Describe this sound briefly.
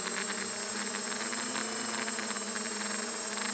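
Diatone 250 FPV quadcopter's Emax 1806 brushless motors and propellers buzzing in flight, heard through the onboard camera, the pitch dropping and climbing as the throttle changes.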